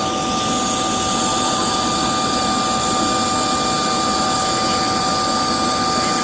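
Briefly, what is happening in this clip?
Jet aircraft engines running steadily: a whine of several fixed high tones over a low rumble, level and unchanging throughout.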